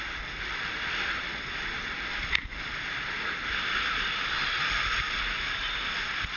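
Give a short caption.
Skis hissing and scraping over groomed snow at speed, with wind buffeting the camera's microphone in a deep rumble.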